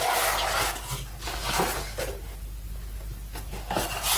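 Hands handling a homemade cardboard soundbar enclosure: faint rubbing and scraping of cardboard against skin, in a few short bursts, the loudest at the start.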